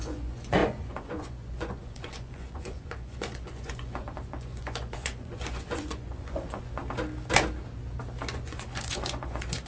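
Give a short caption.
Irregular small clicks, taps and rustles of objects being handled, over a steady low room hum.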